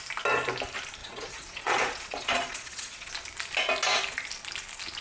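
Banana pakoras deep-frying in hot oil in a kadhai on high flame: a steady sizzle, with louder surges about four times.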